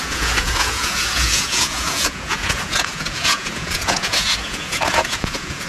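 Hands working the cracked edge of a dried mud slab: light scraping, then a few short sharp clicks about a second apart and one dull thump in the second half.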